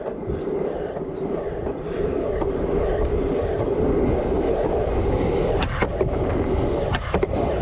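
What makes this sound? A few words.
skateboard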